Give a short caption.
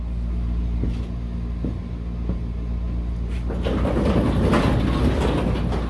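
A 1970s two-car sectional garage door being pulled down by hand, its panels rattling and rumbling louder as the door rolls down its tracks.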